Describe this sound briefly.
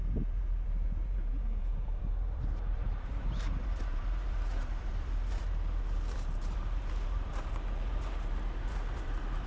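A motor vehicle engine running steadily: a continuous low rumble with a few faint clicks over it.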